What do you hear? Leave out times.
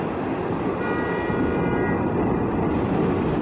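New York City subway train pulling into an elevated station. Its wheels clack over the rail joints.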